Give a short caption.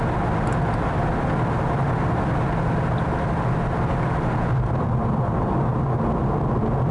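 Steady engine hum and tyre noise inside the cabin of a car cruising on a highway.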